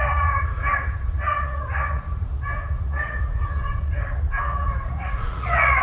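Hunting beagles baying on a rabbit hunt, a run of about ten drawn-out bays, each about half a second long, following one another steadily, heard faintly through the woods. A steady low rumble runs underneath.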